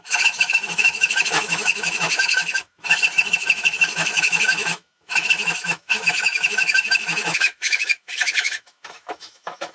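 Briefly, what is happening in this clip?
Hacksaws cutting through a wooden banjo-neck blank held in a vise.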